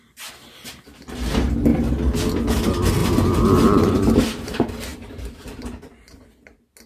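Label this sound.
caster wheels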